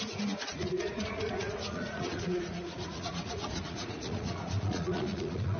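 Wet wipe rubbing back and forth over a glass-top stove: faint, quick, repeated scrubbing strokes.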